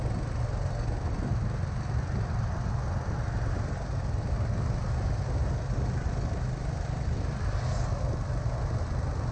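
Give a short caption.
Vehicle noise: a steady low rumble with a faint spread hiss above it and a few small passing sounds.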